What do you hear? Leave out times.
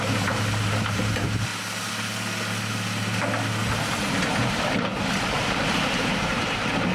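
A diesel tipper truck's engine is held at a steady raised speed to drive the hydraulic tipping ram as the bed lifts.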